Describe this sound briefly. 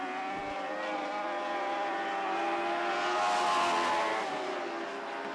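Lightning sprint cars with Suzuki GSX-R 1000 motorcycle engines racing on a dirt oval, the high-revving engine note rising and falling through the laps.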